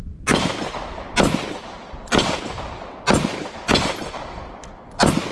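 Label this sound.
gunshot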